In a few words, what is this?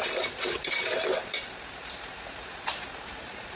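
ladle stirring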